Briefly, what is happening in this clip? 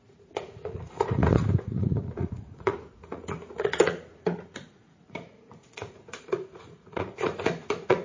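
Plastic blender base housing being handled and screwed back together: a steady stream of clicks, rattles and plastic scrapes.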